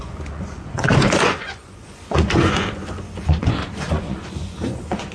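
Travel trailer's entry door being opened: two loud clattering bursts from the latch and door, then a run of smaller knocks from steps on the fold-out entry steps and floor.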